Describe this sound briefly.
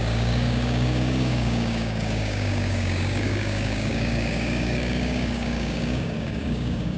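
Mahindra Yuvo 415 DI tractor's four-cylinder diesel engine running under load as it pulls a trolley heaped with mud, its note rising and falling with engine speed.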